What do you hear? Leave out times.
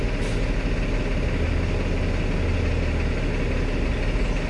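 Peterbilt semi truck's diesel engine idling steadily.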